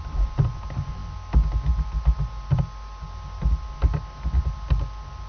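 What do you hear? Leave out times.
Computer keyboard typing and mouse clicks, irregular taps that each carry a dull thump, over a steady electrical hum.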